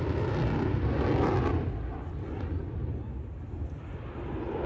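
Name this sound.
jet engine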